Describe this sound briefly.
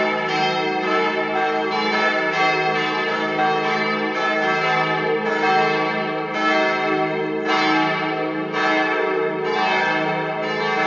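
Partial peal of several church bells of a Catholic church, swinging together, their strikes overlapping in steady continuous ringing.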